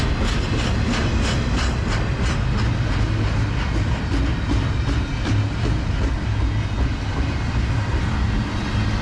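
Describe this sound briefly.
Double-stack intermodal container well cars of a BNSF freight train rolling past, a steady loud rumble of steel wheels on rail.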